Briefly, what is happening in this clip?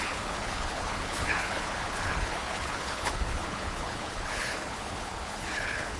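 Footsteps crunching on dry leaf litter, with a steady low rumble of wind on the microphone and a few faint clicks.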